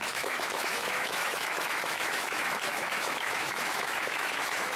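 Audience applauding: dense, steady clapping that sets in suddenly and holds at an even level.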